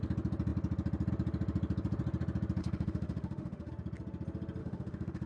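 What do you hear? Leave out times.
Small engine of a motorized outrigger fishing boat running steadily under way, a fast, even putter.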